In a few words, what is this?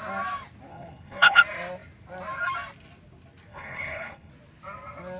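macaw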